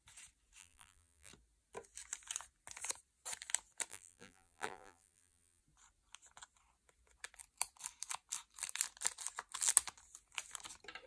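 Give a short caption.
Yu-Gi-Oh! booster packs being torn open and handled: foil wrappers tearing and crinkling.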